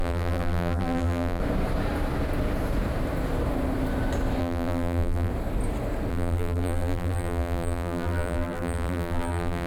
Jingmei Station, Wenshan District - At MRT stations